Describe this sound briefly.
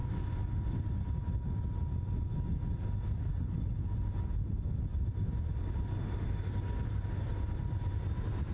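EMD SD40-2 diesel locomotive working under load on a loaded grain train: a steady deep engine rumble with a thin, steady high whine from its turbocharger.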